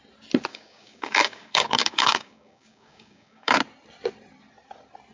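A clear plastic candy tub being handled, its thin plastic crackling and clicking in a few short bursts. The loudest cluster comes about two seconds in.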